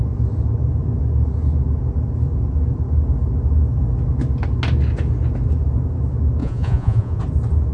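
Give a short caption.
Light clicks and taps of a plastic paint palette and brush being handled and set down on a table.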